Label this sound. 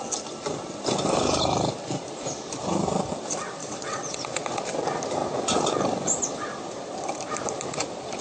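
birds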